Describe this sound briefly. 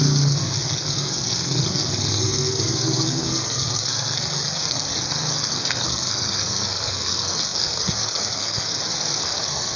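Heavy rain falling on a paved street and on puddles, a steady dense hiss of drops with water running.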